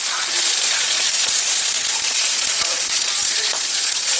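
Sweet shrimp heads frying on foil in a frying pan as they crisp up: a steady sizzle with scattered sharp crackles, several of them in the middle of the stretch.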